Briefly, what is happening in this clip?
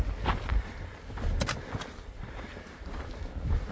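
Hikers' footsteps on a dirt and rocky trail with irregular sharp clicks of trekking-pole tips striking the ground, over a low rumble.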